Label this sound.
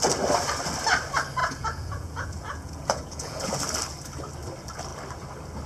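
dog splash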